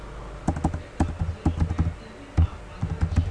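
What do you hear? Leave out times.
Typing on a computer keyboard.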